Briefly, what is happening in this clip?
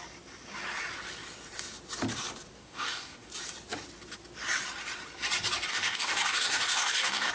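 Paper and card being handled on a cutting mat: scattered short scrapes and taps.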